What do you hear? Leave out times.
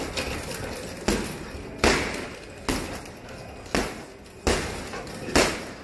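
Boxing gloves punching a hanging Ringside heavy bag in fast, irregular flurries of thuds, with the bag's suspension chain clinking.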